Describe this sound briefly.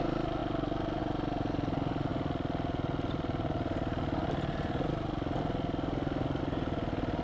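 Dual-sport motorcycle engine running under way. Its pitch rises and drops back several times, as with throttle and gear changes.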